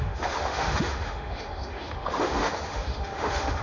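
Water splashing and sloshing in irregular swishes, with wind rumbling on the microphone.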